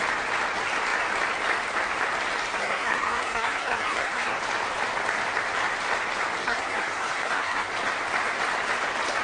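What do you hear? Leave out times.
Audience applauding steadily and without a break.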